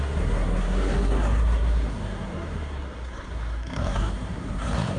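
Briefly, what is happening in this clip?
Diesel engines of a farm tractor and a TAF log skidder running under load as the tractor tows the skidder on a cable through snow.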